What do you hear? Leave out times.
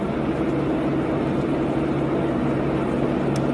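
A car being driven, heard from inside the cabin: a steady engine hum over tyre and road noise.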